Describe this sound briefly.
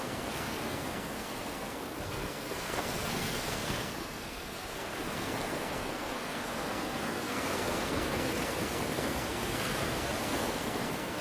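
Sea surf breaking and washing through shallow water.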